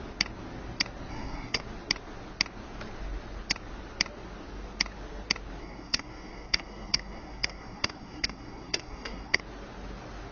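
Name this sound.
computer mouse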